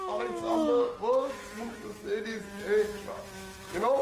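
A long yawn falling in pitch, then a voice droning and mumbling without clear words, over a steady fly-like buzz.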